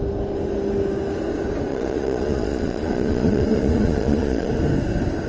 Soundscapes > Urban
Passing Tram 23
field-recording, urban